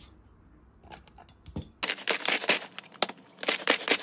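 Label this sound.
chopping and frying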